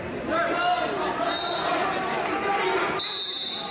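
Voices calling out in a large echoing gym during a wrestling bout. A shrill steady whistle blast comes about three seconds in, the referee's whistle stopping the action.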